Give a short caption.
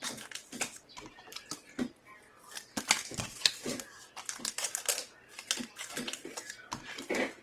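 Trading cards and their plastic sleeves or packaging being handled at a table: irregular crinkling, rustling and light clicks.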